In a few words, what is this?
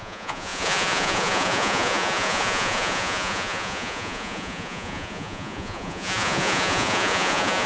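ocean waves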